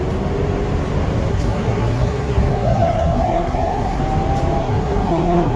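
Electric train accelerating: its traction motors whine in several tones that climb steadily in pitch over the low rumble of the train.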